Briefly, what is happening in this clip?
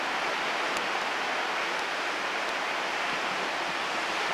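Sea surf washing steadily, an even rushing noise with no single wave break standing out.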